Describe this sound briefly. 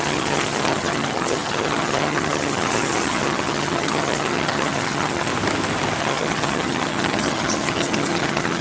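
Heavy rain falling steadily, a dense even hiss scattered with small ticks of individual drops.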